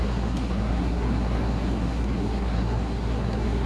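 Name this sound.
truck engine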